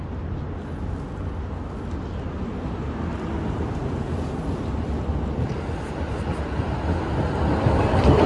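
Munich tram approaching a stop, its low rumble on the rails growing steadily louder as it nears; near the end a slightly falling whine comes in as it brakes.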